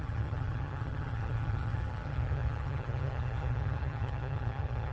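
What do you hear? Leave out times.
Peterbilt 389 semi truck's diesel engine running at low speed, a steady low-pitched sound that grows gradually louder as the truck draws near.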